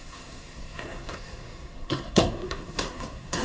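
A handful of small metallic clicks and taps from alligator clips and soldering tools being handled at a helping-hands stand, the loudest a little past halfway.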